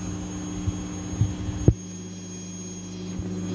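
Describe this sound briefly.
A steady low electrical hum, with bumps and rustling as the phone is handled close against a puppy's fur.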